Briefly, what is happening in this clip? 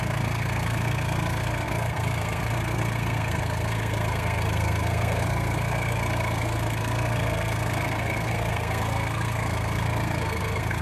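Steel-wheeled Case tractor's engine running steadily under load as it drags a weighted sled on a chain in a tractor pull.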